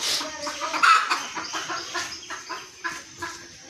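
Domestic chickens clucking in a run of short calls, the loudest about a second in.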